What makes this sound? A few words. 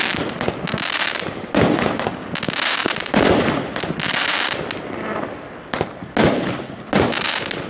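fireworks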